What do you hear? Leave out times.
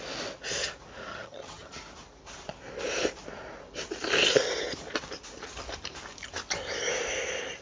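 Close-up eating sounds of rice and cheonggukjang stew: chewing and wet mouth noises in several louder bouts, with short clicks of a spoon and chopsticks against the bowls.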